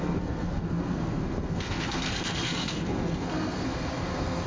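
Steady low hum and rumble of a docked car ferry's engines and machinery, with a brief hiss about two seconds in.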